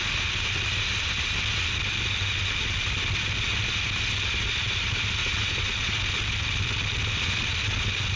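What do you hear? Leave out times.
Motorcycle cruising at steady road speed: a constant rush of wind noise with low engine and road rumble underneath, unchanging throughout.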